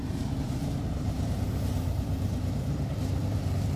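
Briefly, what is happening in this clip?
A diesel locomotive's engine running loud and steady, a low pitched drone over rumbling noise.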